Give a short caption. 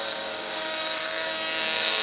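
AP .15 nitro glow engine of a radio-controlled model plane, a small steady buzz at low throttle through a landing approach.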